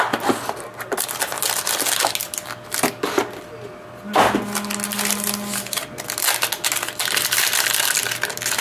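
Foil wrapper of a Panini Prime hockey card pack crinkling and crackling as hands handle it and tear it open, the crinkling growing denser in the second half. A single sharp knock comes a little over four seconds in.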